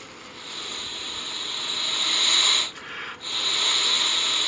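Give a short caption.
Mouth-blown beekeeper's smoker hissing as air is blown through its tube into the freshly lit fuel.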